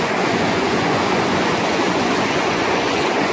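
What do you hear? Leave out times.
River water rushing and churning over rocks in shallow rapids, a steady, loud rush that never lets up.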